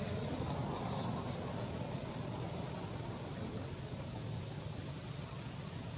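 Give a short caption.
Steady, high-pitched drone of an insect chorus, unbroken throughout, over a faint low hum.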